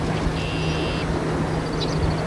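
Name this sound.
wind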